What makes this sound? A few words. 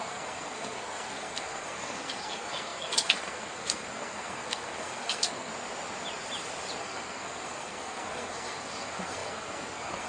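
strikes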